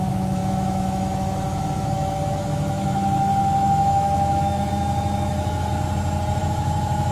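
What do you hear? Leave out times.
Beko washing machine on its high-speed final spin: a steady motor and drum whine over a low hum.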